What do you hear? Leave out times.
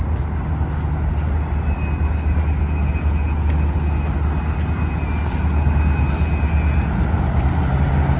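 Steady road traffic: cars passing on a multi-lane city road, a continuous noise with a strong low rumble underneath.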